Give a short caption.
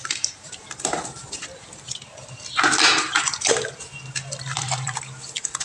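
Lumps of dry clay dunked and crumbled by hand in a bucket of muddy water: irregular bursts of splashing and dripping mixed with gritty crumbling.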